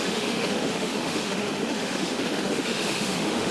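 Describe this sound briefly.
CSX intermodal freight train passing at speed: a steady loud rush of wheels on rail, with a recurring clickety-clack as the wheels cross rail joints.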